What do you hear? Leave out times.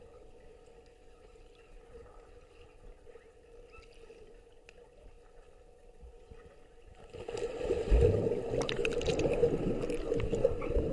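Pool water heard underwater through an action camera's waterproof housing.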